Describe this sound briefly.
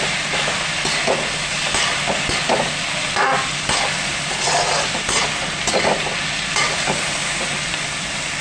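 Chopped vegetables sizzling in hot oil in a metal kadhai while a metal spatula scrapes and clinks against the pan as they are stir-fried.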